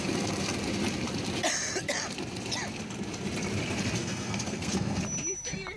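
Hard plastic kiddie pool dragged over asphalt on a tow strap: a continuous rough scraping and rumbling, with a motor vehicle running as it tows.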